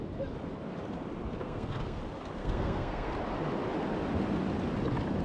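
Surf washing over a rocky shore ledge: a steady rushing hiss of white water that swells slightly louder partway through.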